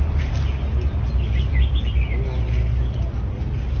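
Birds chirping in short twittering calls, loudest through the middle stretch, over a steady low rumble.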